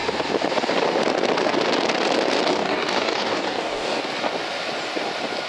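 Steady rushing wind and road noise of a car driving, heard from inside the car.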